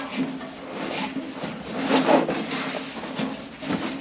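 Fabric grill travel bag rustling and scraping as it is worked around a stainless steel portable gas grill, with the loudest handling a little over one and a half seconds in. A steady low hum runs underneath for most of it.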